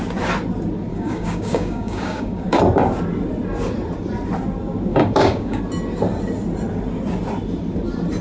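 Kitchen knife chopping bread into small cubes on a plastic chopping board: a few soft knocks of the blade on the board, the loudest a little under 3 seconds in and a sharp one past 5 seconds, with fainter taps between.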